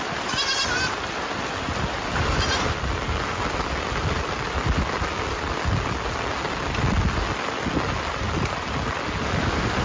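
Steady heavy rain with irregular low thuds, and a goat bleating twice, about a half and two and a half seconds in.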